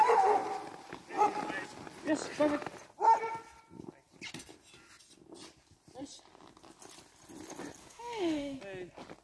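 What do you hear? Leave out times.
Sled dogs barking in short bursts mixed with people's voices.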